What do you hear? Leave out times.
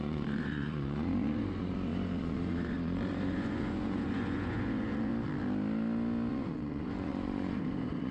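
Dirt bike engine running on a studded-tyre ride over the ice.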